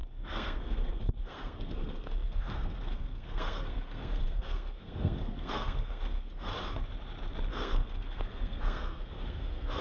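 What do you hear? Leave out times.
Wind buffeting the camera microphone as a downhill mountain bike descends a rough trail, with the bike rattling and knocking over bumps throughout.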